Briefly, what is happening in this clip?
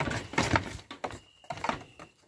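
A young goat kid pushing and nuzzling against a hand and shifting in straw bedding: a series of rustling scuffs.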